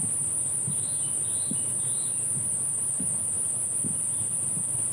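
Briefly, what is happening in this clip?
Steady, high-pitched chorus of insects in the mountain forest.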